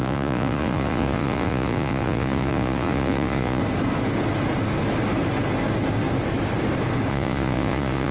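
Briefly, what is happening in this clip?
Steady drone of a Bell 407 helicopter heard inside the cabin in cruising flight: main rotor and turboshaft engine running evenly, with a thin, steady high whine over the low drone.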